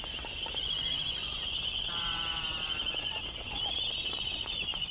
United States Minor Outlying Islands - Laysan albatross dance soundscape ...
Laysan albatross dance soundscape ... Sand Island ... Midway Atoll ... laysan calls and bill clapperings ... background noise from buggies ... open lavalier mics ... warm ... slightly blustery morning ...